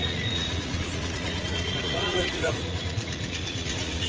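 Busy street traffic: engines of motorbikes and auto-rickshaws running steadily as they pass, with faint voices of people nearby.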